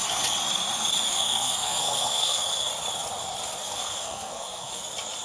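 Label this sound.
model steam locomotive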